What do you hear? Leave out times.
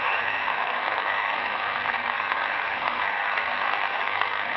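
Steady hiss of band noise from a Tecsun portable shortwave receiver in SSB mode, tuned to 3518 kHz on the 80-meter amateur band with no station readable.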